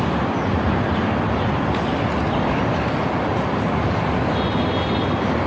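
Steady city street ambience: a continuous hum of road traffic.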